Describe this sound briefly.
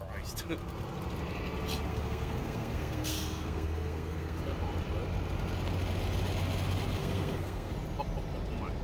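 Cummins 12-valve diesel with compound turbos pulling under load, heard from inside the truck's cab as a steady deep drone.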